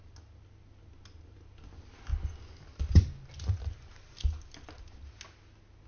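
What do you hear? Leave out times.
Handling noise of a computer power-supply circuit board being reworked: scattered light clicks and taps.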